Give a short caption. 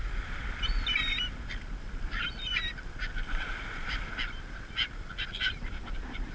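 A flock of gulls calling over one another in short, harsh, overlapping calls.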